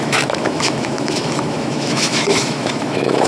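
A few sharp clicks and knocks of hard plastic being handled: the radio's battery pack with its screwed-on belt clip. One click comes about half a second in and a louder one about two and a half seconds in.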